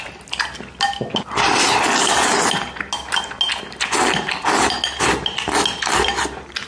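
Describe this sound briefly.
Wooden chopsticks clattering and scraping against a ceramic bowl in repeated bursts, as rice mixed with tofu and tomato-and-egg is stirred and shoveled into the mouth.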